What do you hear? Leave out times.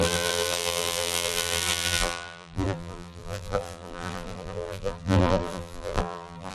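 Power drill-driver spinning out the bolts of an engine's plastic timing-belt cover.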